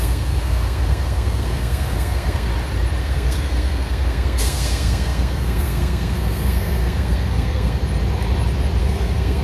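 CSX diesel-electric freight locomotive idling with a steady low rumble, with a brief air hiss about four and a half seconds in.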